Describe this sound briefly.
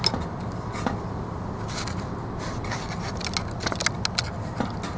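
Irregular metal clicks, knocks and scrapes of hands working the valve on a backflow preventer to turn a building's water back on, heard close up over a steady low background noise. The knocks come in clusters.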